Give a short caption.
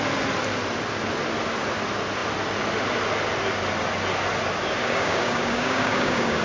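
Tigercat forestry skidder's diesel engine working under load as the machine crawls through deep mud, its pitch rising and falling.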